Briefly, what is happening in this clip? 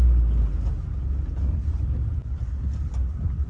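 Wind buffeting the microphone.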